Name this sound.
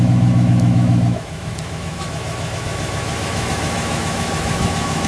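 pickup exhaust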